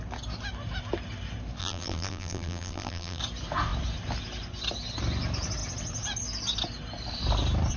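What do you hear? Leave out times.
A mixed flock of aviary finches and small parakeets calling: scattered short chirps and nasal calls.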